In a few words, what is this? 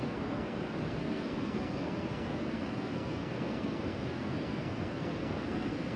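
rushing water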